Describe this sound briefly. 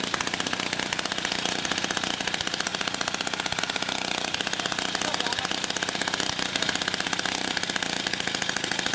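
Two-stroke petrol rock drill running, its piston hammering in a rapid, steady rattle.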